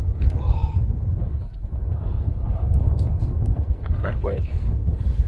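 Steady low rumble of wind buffeting the microphone over open water. A voice murmurs briefly twice, about half a second in and past the middle.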